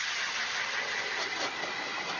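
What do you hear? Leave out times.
Powered ice auger boring through lake ice.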